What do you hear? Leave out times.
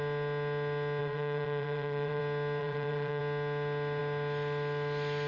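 Loud, steady drone made of many held tones stacked together, unchanging throughout, with faint voices underneath.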